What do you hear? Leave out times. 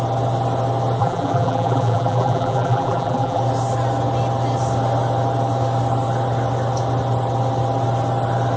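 Steady low hum with a fainter, higher steady tone above it, unchanging, with a few faint ticks.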